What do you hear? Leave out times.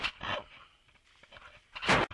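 Footsteps and legs brushing through tall dry grass on a steep hillside, with hard breathing from the walker. There are irregular rustles throughout.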